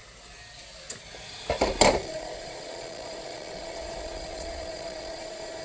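A quick cluster of knocks and clicks, then a small electric motor starts about two seconds in and hums steadily at one pitch.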